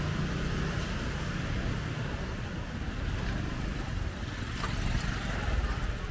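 Steady low rumble of street traffic, with motorbike and car engines running on the road, swelling a little about five to six seconds in.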